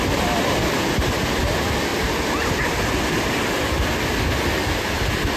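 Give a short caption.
Sea surf breaking and washing up on a sandy beach, a steady hiss of water, with irregular low rumbles of wind on the microphone.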